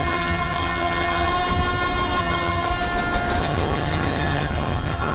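Bayern Kurve ride's horn sounding one steady tone at top speed, cutting off about three and a half seconds in, over the continuous noise of the ride's cars running round the banked track.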